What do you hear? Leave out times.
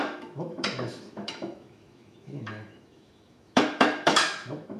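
Hammer blows on metal against a Subaru 2.5L flat-four engine, driving it to break free of a corroded dowel pin that holds it to the transmission.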